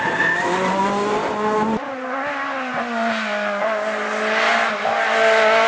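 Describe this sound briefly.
Rally cars at full throttle passing in turn, among them a Citroën Xsara and a Honda Civic Type R. Each engine revs up hard and drops back sharply at the gear changes and lifts.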